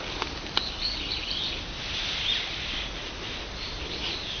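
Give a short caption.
Small birds chirping and twittering in quick, wavering notes.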